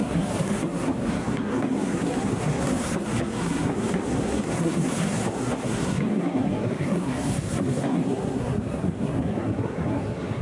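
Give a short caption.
Electric commuter train running on the Tobu Tojo Line, its wheels clattering over the rail joints.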